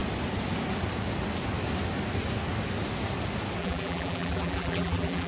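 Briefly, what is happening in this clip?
Heavy rain falling steadily, an even hiss with sharper drop hits scattered through it.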